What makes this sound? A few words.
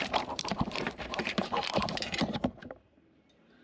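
metal parts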